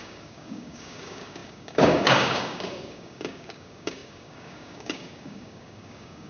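A sudden thud with a short rushing tail about two seconds in, followed by three sharp taps.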